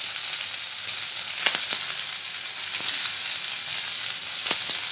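Sliced onions, garlic, ginger and curry leaves frying in a little oil in an aluminium kadai: a steady sizzle with a few sharp clicks.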